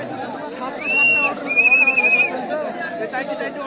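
Crowd chatter at a kabaddi match, with two blasts of a referee's whistle about a second in: a short steady blast, then a longer trilling one.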